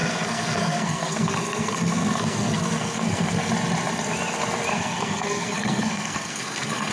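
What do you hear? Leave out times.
Steady rumble and hiss of a model railway exhibition hall, with faint distant voices mixed in.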